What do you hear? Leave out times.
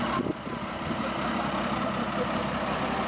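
Vehicle engine idling steadily with a low, even hum.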